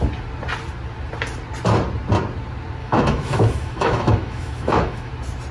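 A series of knocks and thuds as a heavy wooden cutting board is handled and set down on a counter, over a steady low hum.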